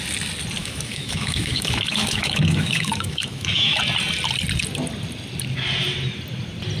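A hand splashing and dribbling in shallow muddy water while picking up freshwater snails, with small clicks and a loud knock about two and a half seconds in.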